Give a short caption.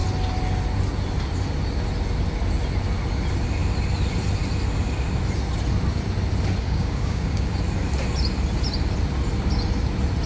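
Steady low rumble of diesel track maintenance vehicles running in a rail yard.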